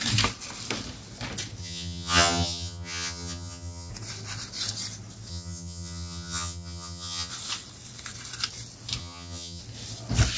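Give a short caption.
Paper being handled close up: uneven bursts of rustling, tearing and crinkling.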